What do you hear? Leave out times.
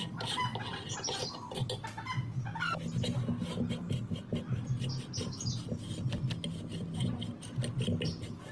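A screwdriver and a wooden-handled scraper picking and scraping dried surround and glue residue off the rim of a loudspeaker frame: a run of irregular scratchy strokes and small clicks.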